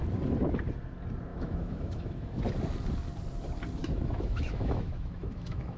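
Wind buffeting the microphone over choppy water, with small waves splashing against the boat's hull now and then.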